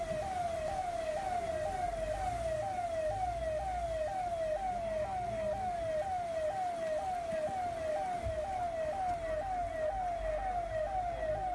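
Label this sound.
siren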